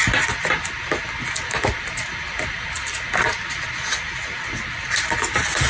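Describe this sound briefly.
Paper pages of a sticker book being leafed through and handled: scattered soft rustles and light taps.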